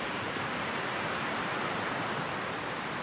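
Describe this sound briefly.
Steady rush of water along a motorboat's hull, mixed with wind on the microphone, as the boat runs across choppy water.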